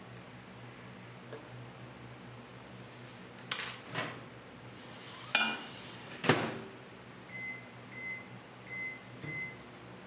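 Microwave oven being loaded with a glass cup of soft plastic bait plastisol: knocks and clatter, then the door shut with a loud click about six seconds in. This is followed by four short keypad beeps as the heating is set.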